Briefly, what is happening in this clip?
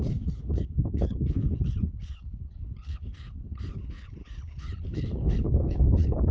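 A bird giving rapid, harsh squawking calls in quick runs.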